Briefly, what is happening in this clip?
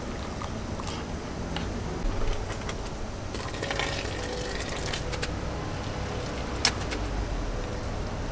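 A road vehicle passing close by.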